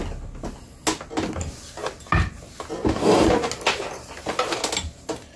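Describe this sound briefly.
A few separate sharp clicks and knocks from handling a sewing machine and its foot pedal.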